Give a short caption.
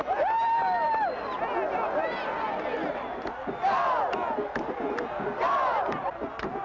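A stadium crowd cheering and yelling.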